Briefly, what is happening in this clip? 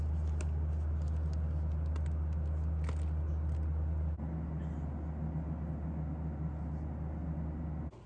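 Airliner cabin noise in flight: a loud, steady low rumble of the jet engines and airflow, stepping abruptly in level a few times.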